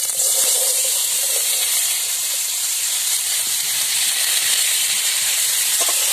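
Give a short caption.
Shredded kohlrabi frying in hot oil in a kadai.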